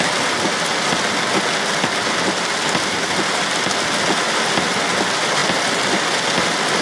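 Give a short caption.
Torrential rain falling hard on a car's roof and windshield, heard from inside the car as a steady dense hiss with frequent small taps.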